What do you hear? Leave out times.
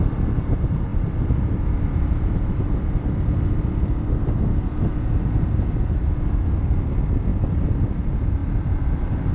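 Ducati Monster 821's 821 cc Testastretta L-twin engine running at road speed, recorded on board.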